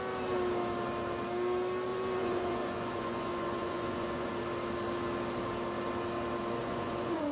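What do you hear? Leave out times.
Wet/dry shop vacuum running with a steady motor whine while its hose nozzle sucks at a chiffon gown skirt.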